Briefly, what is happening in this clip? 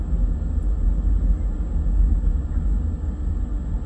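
Low, steady rumble of a freight train's tank cars rolling past at a distance.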